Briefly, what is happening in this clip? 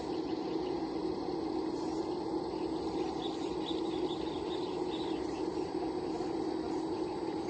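RC scale hydraulic excavator running, its hydraulic pump giving a steady whine as the boom and bucket work.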